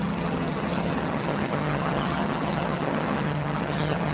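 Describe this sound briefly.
Steady roar of a distant jet airliner in flight.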